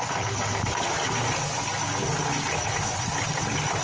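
Coated chicken pieces deep-frying in hot oil in a pan: a steady, fairly quiet sizzle and bubbling, with a light tap about a second in. The pieces have just been turned to brown their second side.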